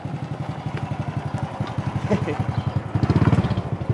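Small motor scooter engine running as it passes close by, a steady rapid putter that grows louder near the end.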